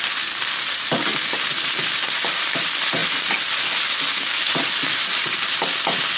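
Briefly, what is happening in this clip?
Sliced shallots, garlic and chillies sizzling in hot oil in a pan, stirred and scraped now and then with a wooden spatula.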